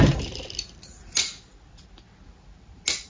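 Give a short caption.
QSP Capybara titanium frame-lock folding knife snapping open and shut on its detent.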